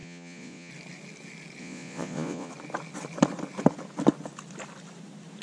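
A run of sharp knocks and clicks, about two a second, starting about two seconds in, while a bluegill is hooked and reeled to the bank on a light spinning rod.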